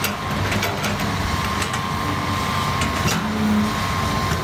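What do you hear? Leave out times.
Hitachi crawler excavator's diesel engine running steadily as the machine slews and works its arm.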